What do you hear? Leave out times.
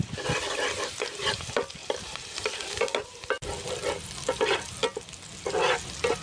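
Chopped garlic sizzling in hot soybean oil in a nonstick frying pan, with a metal blade scraping and knocking against the pan as the garlic is spread and stirred.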